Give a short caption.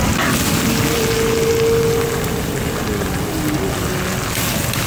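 T-bone steaks sizzling in melted butter in a cast-iron skillet over a charcoal grill.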